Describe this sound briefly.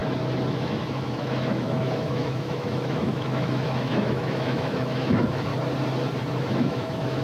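Motorboat engine running steadily at speed, with water rushing and splashing against the hull and wind on the microphone.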